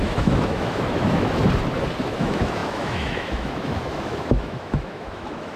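Whitewater rushing and splashing over the bow of a kayak running a small river rapid, heard close up. Two dull knocks come a little before the end.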